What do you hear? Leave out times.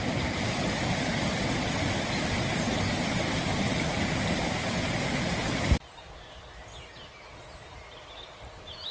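Steady rush of a small stream flowing.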